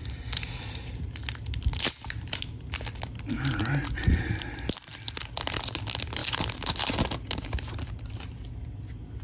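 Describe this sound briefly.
The foil wrapper of an Upper Deck MVP hockey-card pack crinkles and tears as it is ripped open.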